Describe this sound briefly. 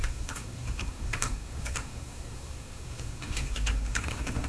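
Computer keyboard typing: faint, irregular keystrokes in short runs with pauses between them.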